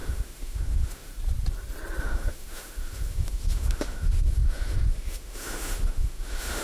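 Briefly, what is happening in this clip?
Walking along a stone-paved mountain trail.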